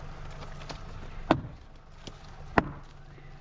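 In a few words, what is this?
felling wedge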